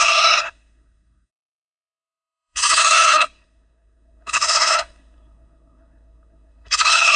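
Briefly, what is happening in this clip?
Sheep bleating.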